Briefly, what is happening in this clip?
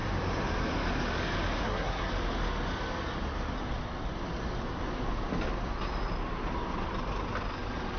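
Busy city road traffic passing close by, a steady rumble of engines and tyres with a heavy low end.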